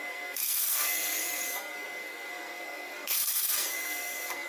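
Two short bursts of arc welding from a wire-feed (MIG) welding gun, each about a second long with a crackling, spattering hiss, as a washer is tack-welded onto a bolt.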